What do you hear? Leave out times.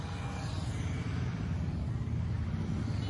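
A group of motorcycles riding past at parade pace, a steady low engine rumble that grows louder as the bikes draw near.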